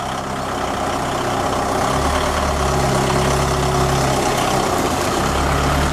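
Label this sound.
van engine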